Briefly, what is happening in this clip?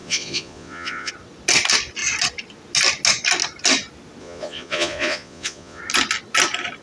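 Plastic Plarail toy train wagons being handled: irregular clicks, taps and short rattles as they are picked up, turned over and set down on a hard tabletop.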